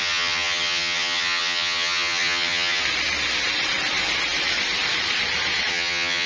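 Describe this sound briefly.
Sawmill saw cutting through a large teak log: a steady, even hiss that runs on without a break.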